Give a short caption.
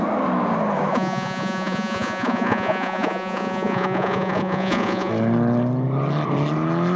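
Several Nissan S13 and S14 drift cars sliding in tandem, their engines revving up and down over one another with constant tyre squeal and skidding.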